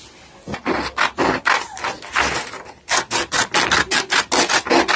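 Scissors cutting through a sheet of paper pattern: a run of crisp snips, starting just under a second in, sparse at first, then quick and regular in the last two seconds.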